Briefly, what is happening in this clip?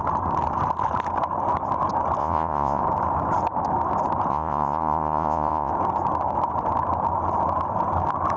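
Mountain bike rolling fast over a wet, muddy dirt trail, heard from a camera fixed to its frame.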